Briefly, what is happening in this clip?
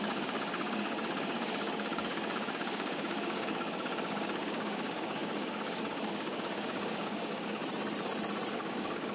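Belt-driven wheat thresher running steadily under load, its drum beating the wheat sheaves fed into it: a loud, continuous mechanical rattle over the drone of the drive.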